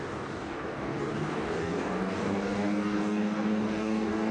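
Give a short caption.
DB class 218 diesel locomotive hauling a rake of coaches past, its engine running under the clatter of the coach wheels on the rails.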